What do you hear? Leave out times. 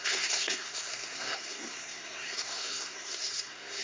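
Mostly quiet, with a few brief rustles of mulberry leaves and twigs brushing against the phone as it pushes into the branches.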